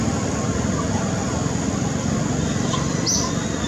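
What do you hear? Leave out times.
Forest ambience: a steady high-pitched insect drone.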